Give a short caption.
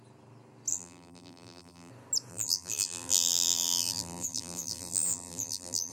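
Caged saffron finch (jilguero riojano) singing.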